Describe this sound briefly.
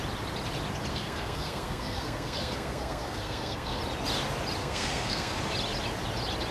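Park ambience: the steady rush of a lake fountain's water jets, with many small birds chirping over it and a low hum of distant city traffic.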